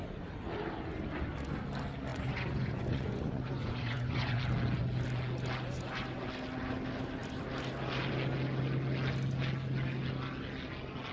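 Hawker Hurricane Mk.I's Rolls-Royce Merlin V12 engine and propeller droning steadily as the fighter flies overhead, its pitch holding level for most of the pass.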